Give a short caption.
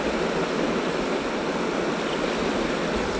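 River water running steadily over a shallow, rippled stretch: an even rushing.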